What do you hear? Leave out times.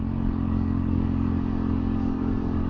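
Honda Monkey minibike's single-cylinder engine, fitted with an upgraded cam and a flashed ECU, running at a steady cruising speed with an even note that neither rises nor falls.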